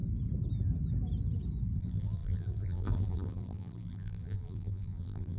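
Low rumble of wind on the microphone with faint bird chirps over it, and a single sharp knock about two and a half seconds in.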